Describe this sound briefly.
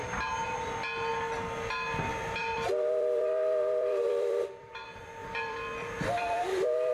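East Broad Top #16's chime steam whistle blowing two long blasts, a short and a long: the grade-crossing signal. Around the whistle the narrow-gauge Baldwin 2-8-2 locomotive hisses steam and rolls with its running noise.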